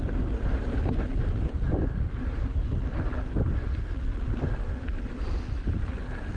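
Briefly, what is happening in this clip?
Mountain bike riding over a dirt and rock trail.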